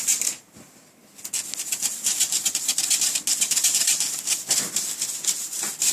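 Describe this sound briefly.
Imitation gold leaf being rubbed by fingers through a small hand-held sieve, a rapid dry scratching and crackling as the flakes are scattered onto egg-sized board.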